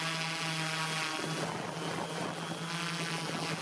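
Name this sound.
drone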